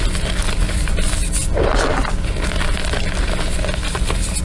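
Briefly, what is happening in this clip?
Blocks of reformed gym chalk crushed and crumbled in the hands over a bowl of loose chalk powder: an irregular run of soft crunches and crackles.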